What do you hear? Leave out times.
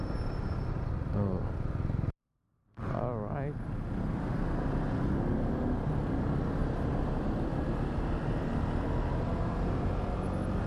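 Yamaha Sniper underbone motorcycle engine running under way with wind and road noise.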